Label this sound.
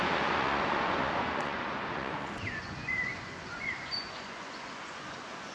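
birds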